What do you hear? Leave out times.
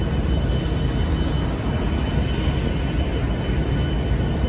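Diesel locomotives in a rail yard making a steady low rumble, with a faint high whine held on one note throughout.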